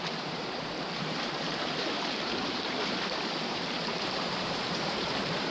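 Shallow stream running steadily over a stony bed, with splashing as feet wade through the water.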